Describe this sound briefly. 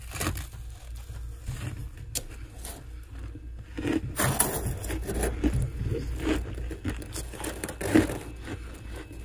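Crisp crunching of frost built up in a freezer by a humidifier, dug out with a metal spoon and chewed.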